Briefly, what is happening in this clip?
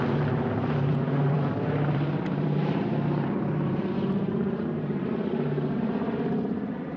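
Boeing B-17G Flying Fortress's four Wright R-1820 Cyclone radial engines droning through a flyby.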